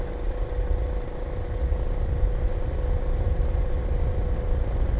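Peugeot Jetforce scooter engine running at a steady cruising speed, one held tone that neither rises nor falls, under heavy wind rumble on the microphone.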